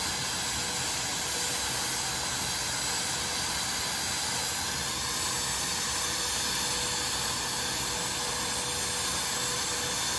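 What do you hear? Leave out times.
Jet engine of a jet-powered funny car running steadily while the car sits parked.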